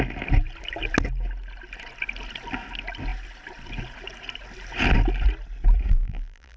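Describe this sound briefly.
Fast river current rushing and splashing, with repeated knocks, rubbing and low rumbles from the camera being moved and handled.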